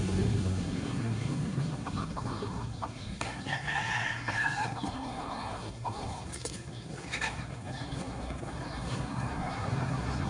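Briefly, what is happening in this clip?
Gamecock roosters crowing.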